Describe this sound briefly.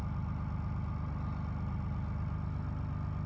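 2004 Dodge Ram's 5.9 Cummins inline-six turbodiesel idling just after a cold start at about 5 degrees, with the block heater unplugged, heard from inside the cab. A steady, even diesel clatter.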